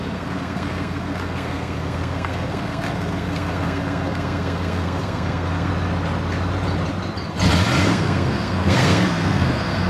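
1992 Ford F-150 pickup's engine running at low speed while the truck reverses slowly. Near the end it is revved twice, each rev rising and falling in pitch.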